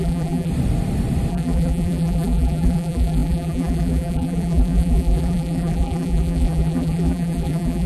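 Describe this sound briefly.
Cabin noise inside an Airbus A321 in flight: the steady rumble of airflow and its IAE V2500 engines.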